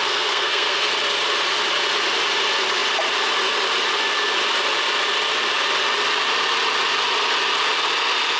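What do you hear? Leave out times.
NutriBullet blender motor running steadily at full speed, blending chunks of green plantain with oats and coconut milk into a smooth liquid.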